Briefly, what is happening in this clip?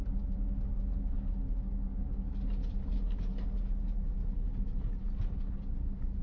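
Steady low drone of a car's engine and tyres heard from inside the cabin while driving, with a constant low hum under it.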